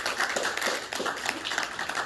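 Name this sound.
tapping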